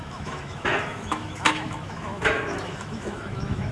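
Three sharp clacks on a hard surface, a little under a second apart, the second the loudest, over faint background voices and outdoor ambience.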